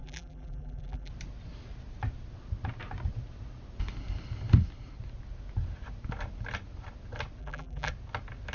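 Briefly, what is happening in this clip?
Irregular clicks, taps and a few louder knocks of a scope and its mounting rings being handled and fitted onto an airsoft rifle, with hard plastic and metal parts knocking together.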